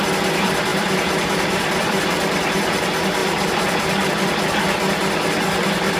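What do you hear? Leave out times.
Metal lathe running steadily with a constant hum, turning a metal workpiece.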